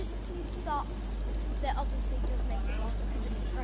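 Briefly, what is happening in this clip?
Steady low hum of an electric train standing at a station platform, with a girl's short vocal sounds over it.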